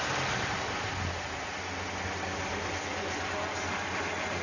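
The 413 cubic-inch cross-ram V8 of a 1960 Chrysler 300F, with twin four-barrel carburettors, running just after being started. It settles into a steady idle about two seconds in.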